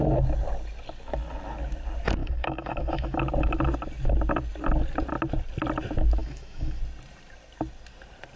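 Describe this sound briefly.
Muffled underwater sound through a camera's waterproof housing: low rumbling water movement with many short clicks and knocks.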